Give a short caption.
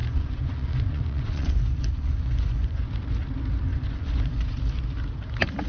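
Steady low rumble of riding a bicycle: wind buffeting the microphone and tyre noise on the road, with scattered light clicks and rattles.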